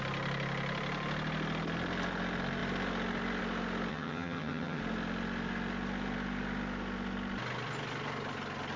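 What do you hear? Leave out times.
Compact tractor engine running.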